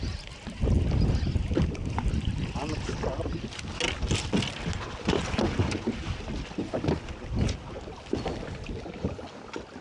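Low wind rumble on the microphone, then a cluster of sharp knocks and clatter in the middle: gear being handled on a bass boat's deck as a landing net is grabbed.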